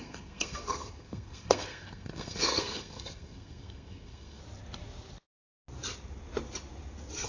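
A metal spoon scrapes around a kadhai and clinks against it as besan is stirred and roasted in ghee: sharp clinks every second or two between longer scrapes. Wind rumbles on the microphone underneath.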